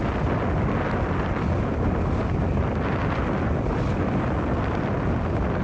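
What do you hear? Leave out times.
Steady wind buffeting the microphone on a boat under way, with the boat's motor running underneath.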